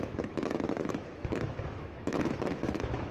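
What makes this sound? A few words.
fireworks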